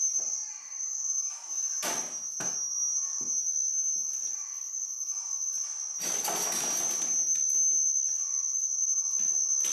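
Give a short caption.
Irregular knocks and thuds of a small ball hitting a door-mounted mini basketball hoop, the door and the floor.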